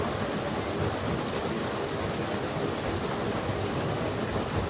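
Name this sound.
waterfall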